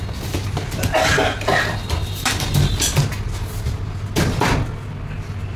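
A few scattered knocks and clatters of PVC ceiling panels and metal channel being handled and fitted, over a steady low hum.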